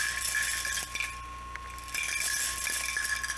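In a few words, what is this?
baby toy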